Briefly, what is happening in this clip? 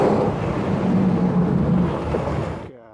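Wind and water noise on a small boat's microphone.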